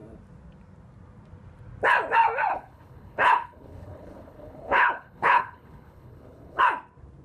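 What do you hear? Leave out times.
Chihuahua barking.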